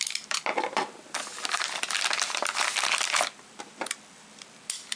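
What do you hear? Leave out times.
White mailer bag crinkling and crumpling in irregular bursts as it is handled, cut open with a utility knife and torn, with short pauses between bursts.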